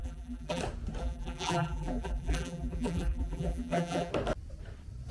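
Cardboard box being handled on a desk: scattered rustles, scrapes and light taps, with one sharper knock about one and a half seconds in.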